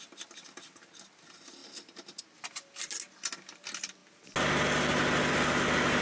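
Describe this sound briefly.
A tap being turned by hand in a tap wrench, threading a hole in a small steel part: faint scraping clicks.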